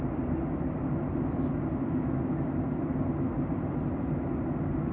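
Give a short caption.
Steady in-flight cabin noise of a Boeing 737 MAX 8 on descent: an even, low drone of airflow and its CFM LEAP-1B turbofan engines.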